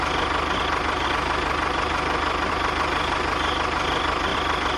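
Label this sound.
rooster; engine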